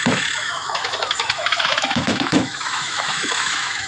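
Fireworks display: aerial shells bursting as sharp bangs, two right at the start and two more about two seconds in, with a rapid run of crackling between them over a steady hiss.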